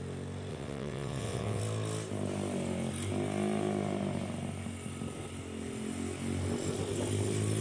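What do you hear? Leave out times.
Honda Gorilla minibike's 50 cc four-stroke single-cylinder engine running through an aftermarket OVER muffler, revving up and falling back again and again as the bike accelerates and shifts.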